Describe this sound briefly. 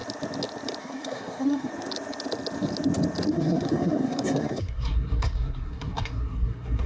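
Light clicks and taps of small screws, a hex key and 3D-printed plastic bed pulls being handled and fastened against an aluminium 3D-printer bed, over a faint steady background hum.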